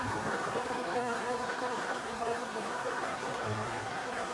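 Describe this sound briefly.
Honeybees buzzing at the entrance of a wooden hive: a steady, continuous hum of many bees flying in and out.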